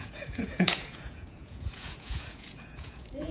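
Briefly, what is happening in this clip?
Paper wrapping rustling and crinkling as a drone battery is slid out of its paper sleeve, with scattered small clicks and taps of handled plastic parts.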